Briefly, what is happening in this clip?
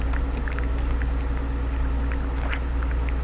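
Tortoiseshell cat eating from a paper bowl: irregular wet chewing and small clicking bites throughout, over a steady low hum.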